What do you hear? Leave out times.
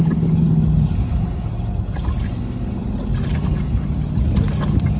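Wind buffeting the microphone on an open boat deck.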